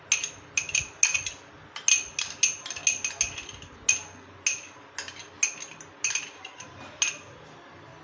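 Metal spoon scraping and tapping against glass bowls while scooping out milk cream: a run of short, sharp clinks, several a second, that stops about a second before the end.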